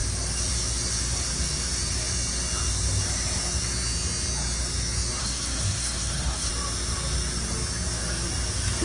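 Steady low electrical hum with a faint hiss: room tone, with one sharp click near the end.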